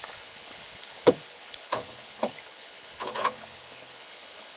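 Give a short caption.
Several sharp knocks and a short clatter of fishing gear being handled on a small boat, over a steady background hiss.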